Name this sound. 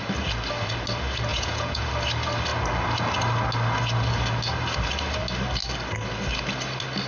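tatting shuttle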